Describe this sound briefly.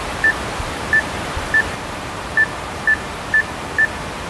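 Volkswagen RNS 315 touchscreen head unit giving a short, high confirmation beep for each key tapped on its number pad, about a dozen beeps at an uneven typing pace.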